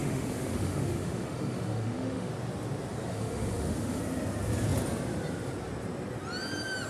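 Roller coaster train rolling along its steel track with a loud, steady low rumble. Near the end there is a short, high shriek.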